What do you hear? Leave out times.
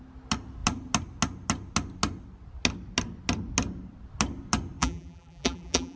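Metal parts of an oil-bath air cleaner clicking and knocking as its steel rim is worked into place on the housing by hand.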